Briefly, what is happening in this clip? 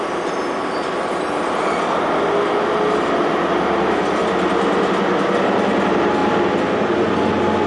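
Passenger train running along the line past the platform: a continuous rumble of wheels on rail with a low steady hum.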